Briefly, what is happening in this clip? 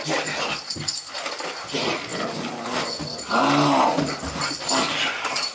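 A young dog growling and scuffling as it tugs on a toy held by its handler, in a tug-of-war game.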